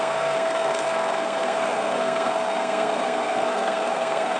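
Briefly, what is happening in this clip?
Bridgeport milling machine taking a light facing cut across aluminium soft jaws, its cutter turning at 1200 RPM: a steady whine over the hiss of cutting.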